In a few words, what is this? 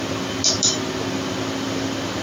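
computer mouse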